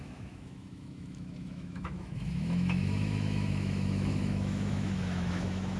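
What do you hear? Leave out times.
Toyota FJ Cruiser's 4.0-litre V6 running.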